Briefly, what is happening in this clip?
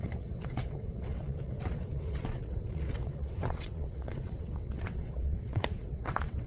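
Crickets chirping in a steady, high-pitched night chorus. Scattered footsteps and light clicks sound on a dirt-and-grass path.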